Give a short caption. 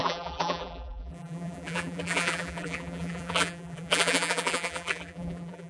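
Marbles and toy vehicles rolling and clattering down a marble-run track.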